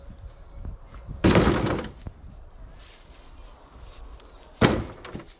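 Split pieces of dry firewood tossed into a wheelbarrow, landing with two clattering crashes, one about one and a half seconds in and one near the end.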